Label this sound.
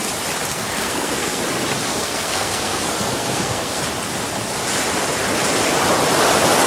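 ocean waves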